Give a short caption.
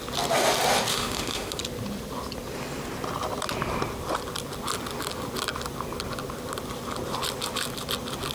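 A small dog eating candy sprinkles out of a drinking glass, licking and chewing with a string of sharp crunches and clicks.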